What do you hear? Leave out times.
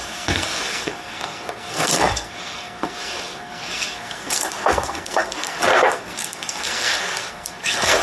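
A short blade slitting packing tape and cardboard on a shipping box, with scattered sharp clicks and knocks and scraping, rustling stretches as the flaps are cut and pulled open.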